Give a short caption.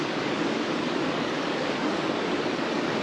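Steady rush of a mountain trout stream, water running over riffles and a small cascade.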